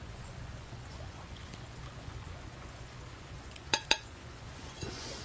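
Hot water poured from a metal pot into an enamel mug. About three and a half seconds in, the pot strikes the mug twice with sharp, ringing metallic clinks, followed by a brief trickle.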